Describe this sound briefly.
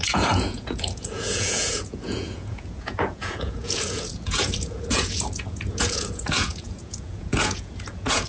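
Close-miked chewing and wet mouth sounds of a person eating beef rendang and rice, in irregular bites and chews, mixed with soft squishing of fingers working rice into the gravy.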